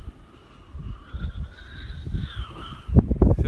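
Strong wind gusting over the microphone, with the loudest buffeting near the end. Behind it is a faint high whoosh that slowly rises and falls in pitch, from a Windrider Bee RC glider dynamic soaring past at speed.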